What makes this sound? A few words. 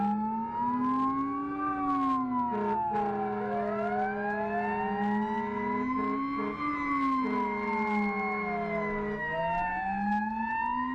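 siren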